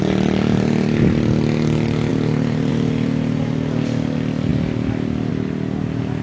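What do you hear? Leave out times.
An engine passing by.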